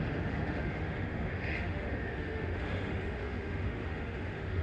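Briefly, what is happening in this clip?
Intermodal freight train of flat wagons carrying swap bodies and semi-trailers rolling past steadily: a continuous rumble of wheels on rail, with brief, faint wheel squeals now and then.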